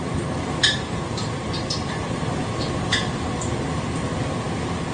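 Steady low rushing noise of a lit gas stove burner, with a few short light clicks and taps as pieces of fish are turned in starch in a metal bowl.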